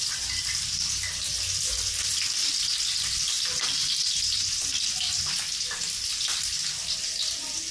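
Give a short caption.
Masala-stuffed okra shallow-frying in hot oil in a pan, a steady sizzle, with a few sharp clicks of utensils or pan knocks.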